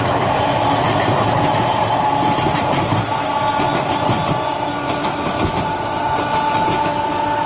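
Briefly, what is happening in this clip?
Sangi Railway Hokusei Line 762 mm narrow-gauge electric train running away along the track, its wheels clattering over the rails with a few steady high tones. The sound grows steadily fainter as the train draws into the distance.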